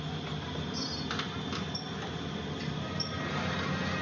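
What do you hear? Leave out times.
Metal lathe running, spinning a brake drum in its chuck.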